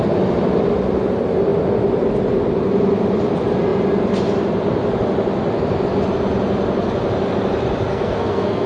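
Steady mechanical drone with a constant hum, like engines or plant running around a large construction site; a lower hum in it fades out about seven and a half seconds in, and there are a couple of faint clicks.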